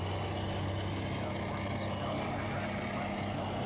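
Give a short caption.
Limited Pro Stock pulling tractor's diesel engine running loud and steady, holding one pitch.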